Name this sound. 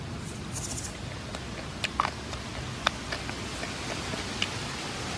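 eating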